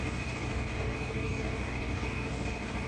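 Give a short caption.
Tractor engine running steadily on the road, heard from inside the cab.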